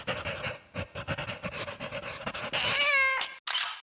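Domestic cat meowing: one drawn-out, slightly falling meow near the end, after a run of soft irregular clicks. A short, sharp burst of noise follows just after the meow and is the loudest sound.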